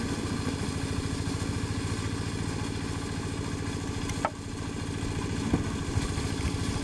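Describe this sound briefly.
Motorised corn sheller running steadily, its small engine and threshing drum making a continuous drone.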